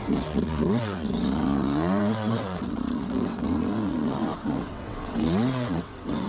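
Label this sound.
dirt bike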